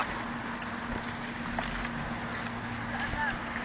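Steady faint hum under outdoor background noise, with a faint distant voice about three seconds in.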